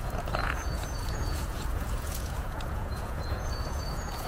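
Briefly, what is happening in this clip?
Footsteps of a walker on a path over a steady low rumble.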